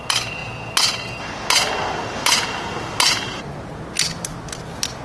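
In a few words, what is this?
hammer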